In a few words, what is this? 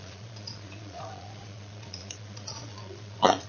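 keyboard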